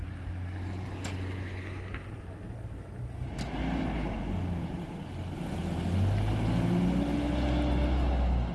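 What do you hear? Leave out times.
Zamyad pickup truck.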